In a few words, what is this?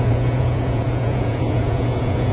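noise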